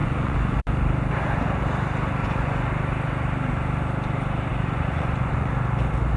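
A steady engine drone over a rushing noise, broken by a brief dropout about half a second in.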